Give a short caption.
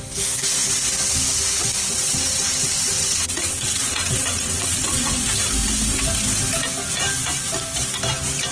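Shrimp and squid sizzling in hot oil on a flat-top griddle, with a metal spatula scraping and clicking against the plate many times as the seafood is stirred.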